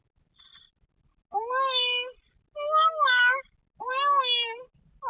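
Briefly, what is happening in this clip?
Young child meowing in imitation of a cat: high calls that rise and fall in pitch.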